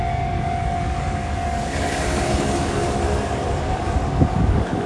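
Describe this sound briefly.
Motor scooter passing close by and riding away down the hill, its small engine running, over a low rumble of wind on the microphone. A steady tone sounds throughout.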